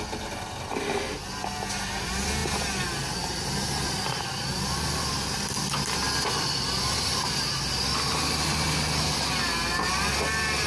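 Chevrolet Suburban's engine working under load on a muddy, rocky hill climb, its revs rising and falling and getting louder about one and a half seconds in, with a few sharp knocks and clicks.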